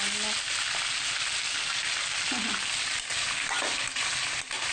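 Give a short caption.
Mushrooms, diced carrots and potatoes sizzling steadily in a hot wok as a spatula turns them, with occasional sharp scrapes and knocks of the spatula against the pan.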